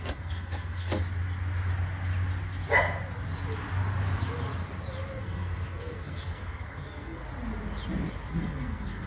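Malinois puppies at play, with one short, sharp yelp about three seconds in over a steady low hum. Low, wavering calls come near the end.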